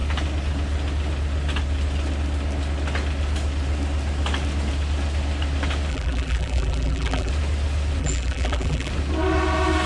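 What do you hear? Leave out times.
Diesel locomotive horn of a GMD-1 sounding a long blast, a short one and another long one.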